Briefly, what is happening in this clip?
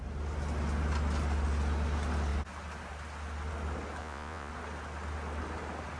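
An off-road 4x4 driving along a gravel forest track: deep engine and drivetrain rumble under a steady crunch and patter of tyres on loose gravel.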